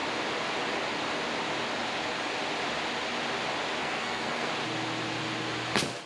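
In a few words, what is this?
nail gun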